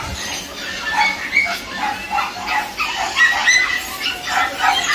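A chorus of short, high-pitched yips and whimpers from caged young animals, many calls overlapping in quick succession.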